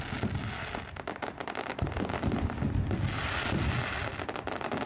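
Aerial fireworks crackling and banging in a dense, rapid string from crackle-effect shells. There is a short lull about a second in, and a sharp bang at about two seconds sets the crackling going again.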